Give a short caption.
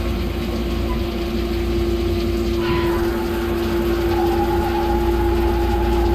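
Skyfire SVM-2 CNC mill's spindle running steadily while a small cutter machines an aluminium block under flood coolant. A steady whine runs throughout.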